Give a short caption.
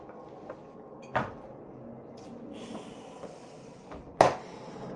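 A duffel bag being opened and rummaged through: rustling and scraping.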